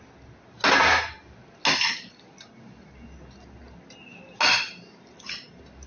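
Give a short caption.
Spoon and fork clinking and scraping against a plate while eating: three sharp strokes.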